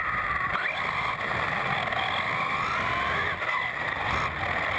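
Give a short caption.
Brushless electric RC car heard from on board while driving hard. The motor and drivetrain whine rises and falls over and over with the throttle through the corners, over steady rumbling tyre and road noise.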